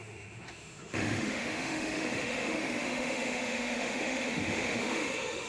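Diesel engine of a JCB 3DX backhoe loader running under load while a bucketful of dry soil pours into a tractor trailer with a rushing sound. The sound jumps abruptly louder about a second in and eases a little near the end.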